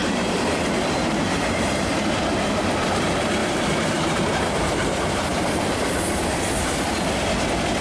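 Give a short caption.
Freight cars of a long mixed train rolling past at close range: gondolas, flatcars and covered hoppers, their steel wheels running over the rails in a loud, steady rumble and clatter.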